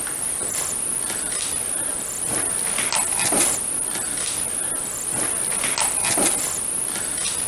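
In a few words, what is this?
click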